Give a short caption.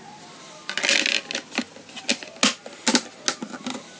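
Sharp clicks and taps of a Blu-ray steelbook's plastic disc tray being handled as the disc is lifted off its hub and pressed back on.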